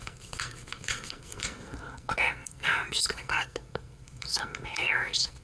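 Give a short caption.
Crinkling and a quick series of sharp clicks from hands handling objects right at the microphone.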